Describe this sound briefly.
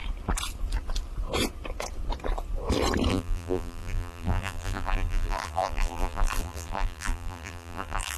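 Close-miked mouth sounds of someone biting and chewing soft white loaf bread, some of it dipped in milk: a dense run of small wet clicks and smacks.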